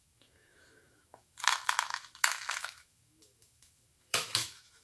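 Crackling and crunching of a firework rocket's paper head being crushed and torn open while its stars and powder are shaken out into a plastic cup. The crackling comes in two bursts: a longer one a little under two seconds in and a short one near the end.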